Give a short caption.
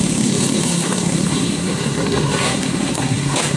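Engine running steadily at an even speed.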